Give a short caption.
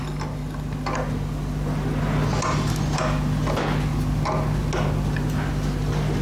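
About ten sharp metallic knocks and clinks as the aluminium block is set in the milling vise.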